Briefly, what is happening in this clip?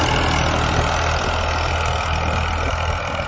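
Ghazi tractor's diesel engine running steadily under load while pulling a five-tine plough through the soil.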